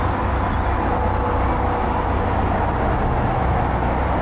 Schwäbisch Gmünd, Deutschland - River and Bridge
The sound of cars driving over a bridge that passes a river.